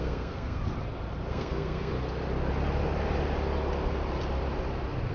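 A vehicle running steadily along the road: a low, even engine and tyre hum.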